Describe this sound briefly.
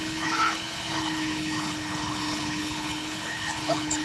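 Young Caucasian Shepherd puppies making small whines and squeaks.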